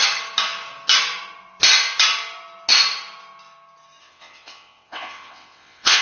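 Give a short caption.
A mallet striking the bent sheet-metal blades of a garden windmill wheel to straighten them.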